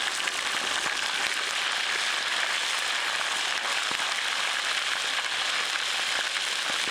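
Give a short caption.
Chili-coated fish steaks deep-frying in hot oil in a wok: a steady, dense sizzle with fine crackles.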